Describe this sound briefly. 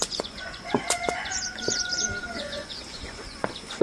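Chickens.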